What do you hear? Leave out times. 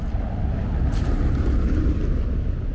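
A road vehicle passing by.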